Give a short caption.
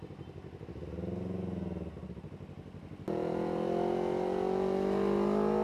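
Yamaha MT-25's 250 cc parallel-twin through an aftermarket R9 H2 full titanium exhaust: running low with a couple of small throttle blips.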